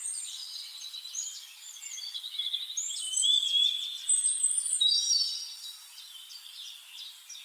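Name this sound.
bird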